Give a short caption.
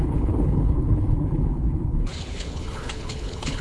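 Steady low road and engine rumble inside a moving car, picked up by a dashcam.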